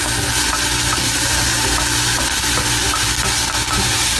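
Chopped onion and garlic sizzling in olive oil in a nonstick pot, with many small crackles and pops, while a wooden spoon stirs in the pot.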